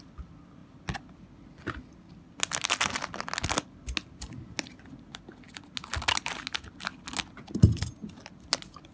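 Foil trading-card pack wrapper being crinkled and torn open by hand, in three bursts of crackling, with a few light taps of handling before the first.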